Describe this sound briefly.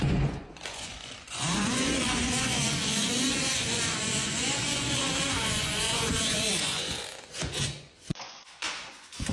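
Drywall taping tools working on walls and ceiling joints: an automatic taper running paper tape along a joint and a blade cutting across tape. The result is rubbing and scraping with a wavering whir, in several separate stretches broken by abrupt cuts.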